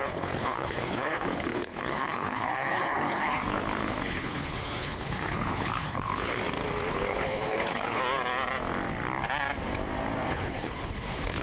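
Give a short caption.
Motocross dirt bike engine revving hard, its pitch climbing and falling over and over as the rider works the throttle and shifts through the gears around the track.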